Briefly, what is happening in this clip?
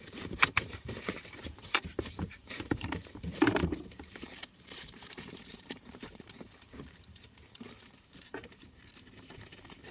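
Rustling and crinkling of a reflective foil bubble-insulation sheet being handled and fitted against a van's side window, with scattered sharp clicks and taps.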